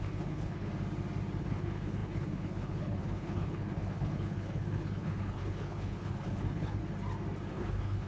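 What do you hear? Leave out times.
Ride train running steadily, with a constant low engine drone over a rumble.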